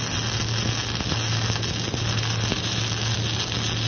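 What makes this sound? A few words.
welding arc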